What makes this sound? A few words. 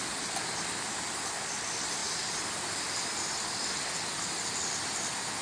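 ambient noise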